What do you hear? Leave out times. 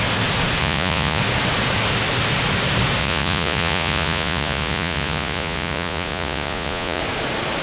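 Steady rush of whitewater tumbling down a rocky mountain cascade.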